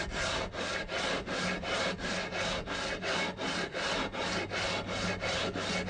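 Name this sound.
sandpaper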